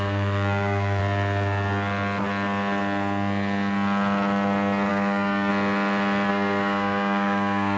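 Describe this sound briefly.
Ultrasonic cleaner running with pocket-watch parts in a glass dish of cleaning fluid: a steady electrical hum with a buzzy stack of overtones.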